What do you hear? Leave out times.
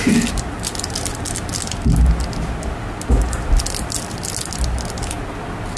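Plastic candy wrappers crinkling in irregular short rustles as individually wrapped jelly candies are handled and set down on a cloth mat.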